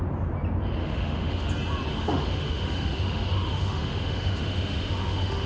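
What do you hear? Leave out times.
Outdoor ambience with a steady low rumble and a bird calling a series of short repeated notes.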